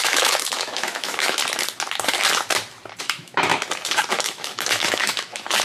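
Foil blind-box bag crinkling as hands squeeze it and open it, with a short lull about two and a half seconds in.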